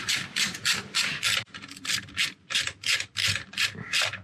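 Hand-tool work on an engine: a quick, uneven series of short rasping strokes, about three or four a second.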